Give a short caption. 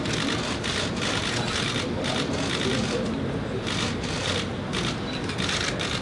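Many press cameras' shutters clicking in quick, overlapping runs, faint.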